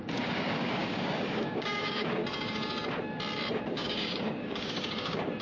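A few keystroke clicks on a computer terminal keyboard, then the terminal's built-in printer printing a record line by line, in a run of mechanical bursts about half a second long.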